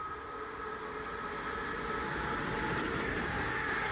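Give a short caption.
Electric passenger train approaching along the line, a steady whine with a growing rush of wheels and running gear that rises to a loud peak.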